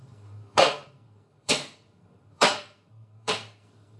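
Four sharp, evenly spaced strikes, a little under a second apart, each dying away quickly, over a faint low hum.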